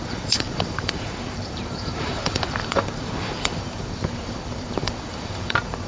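Small wood fire crackling in a folding metal fire pit: scattered sharp, irregular pops, with one loud pop about half a second in.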